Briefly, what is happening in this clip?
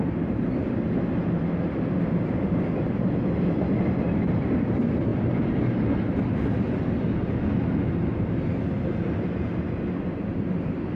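BNSF freight train rolling past, its steel wheels running steadily on the rails.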